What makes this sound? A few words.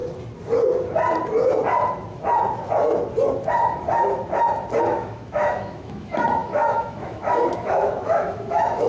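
dogs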